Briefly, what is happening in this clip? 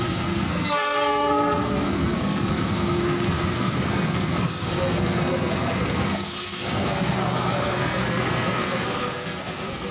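Diesel-hauled passenger train running through a station.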